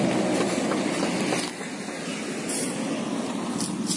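KRL electric commuter train running past on the line, its rail noise fading as it moves away; the sound drops noticeably about one and a half seconds in.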